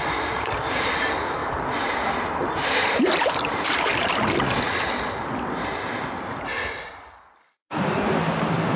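Water lapping and splashing around a racing kayak, a steady wash of outdoor water noise with a louder cluster of splashes about three seconds in. It fades out near the end.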